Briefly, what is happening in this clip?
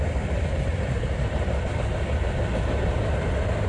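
CSX freight train rolling past at close range: a steady, loud low rumble with the noise of wheels on rails, continuing unbroken.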